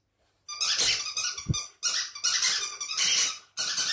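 Squirrel-like squeaking and chattering made for a squirrel hand puppet, in three rapid bursts of a second or more each.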